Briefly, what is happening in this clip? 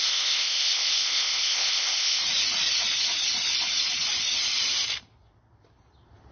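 Harbor Freight handheld steam cleaner jetting steam through a wire brush head onto a car's door sill plate.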